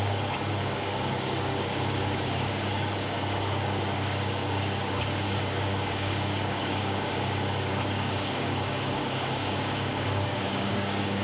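Countertop blender running steadily, grinding unpeeled fresh ginger with water into a fine pulp: a steady low motor hum under the churning hiss of the liquid.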